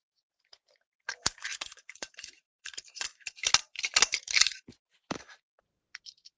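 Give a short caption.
Plastic toy train being handled and taken apart by hand: a run of sharp plastic clicks and snaps.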